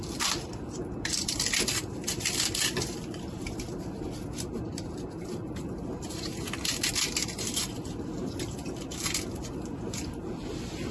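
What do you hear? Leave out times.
Crisp fried papri wafers broken by hand and dropped onto chaat, crackling and snapping in short scattered bursts.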